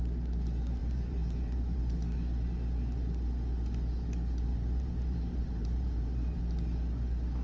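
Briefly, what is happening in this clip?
A steady low electrical hum and background noise with a few faint, scattered clicks.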